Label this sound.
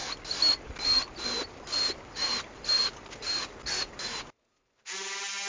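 drill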